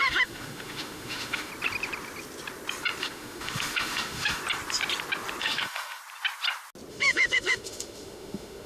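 Ruff (Calidris pugnax) giving short calls in quick clusters of a few notes while feeding. About seven seconds in comes a quick run of about five alarm notes.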